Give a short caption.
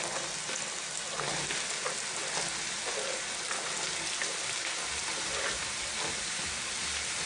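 Food sizzling in a frying pan, a steady hiss with scattered clicks and scrapes of a utensil stirring it.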